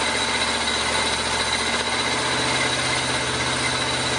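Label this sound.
car engine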